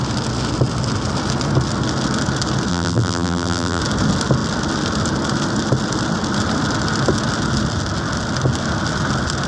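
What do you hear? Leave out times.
Heavy rain hitting a car's roof and windshield, heard from inside the moving car, with scattered sharp drop impacts over the hiss of tyres on the wet road and a steady low engine hum.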